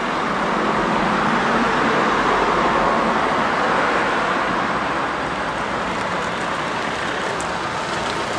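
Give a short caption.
Road traffic noise.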